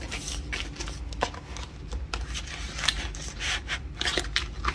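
Paper banknotes rustling and a clear plastic cash envelope crinkling as a stack of bills is slid into it, with scattered light clicks and taps.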